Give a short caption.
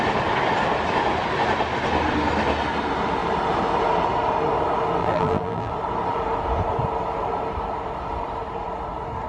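WAP-4 electric locomotive hauling a passenger express through at speed.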